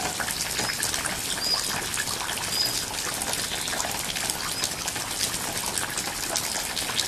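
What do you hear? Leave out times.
Steady rainfall with dense dripping and pattering of drops. Short high chirps from a small animal come now and then.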